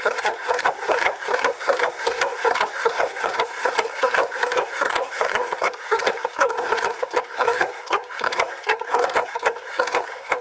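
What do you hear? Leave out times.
Continuous rapid rattling clatter picked up at the bow of a moving rowing shell, where the camera is mounted.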